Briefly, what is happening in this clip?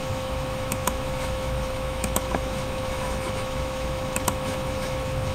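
Computer mouse clicking a few times, in short pairs of sharp clicks, over a steady low hum.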